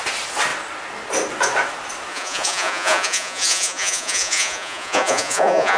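Steel clamps clinking and rattling as they are handled on glued timber mast staves: a string of short metallic clicks with a light ring, busiest near the end.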